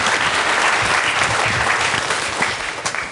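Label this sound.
audience applause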